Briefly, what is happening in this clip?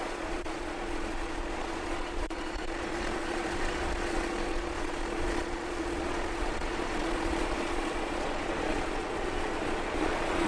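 Case IH Quadtrac 580's diesel engine running steadily under load as it pulls a tile plow through the soil, laying drainage tile. A strong steady hum rides over the engine noise, and the level holds even for the whole stretch.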